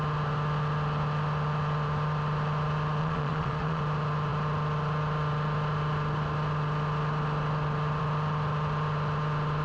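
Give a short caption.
The small two-stroke engine of a 1/5-scale gas RC buggy running hard at a high, steady pitch.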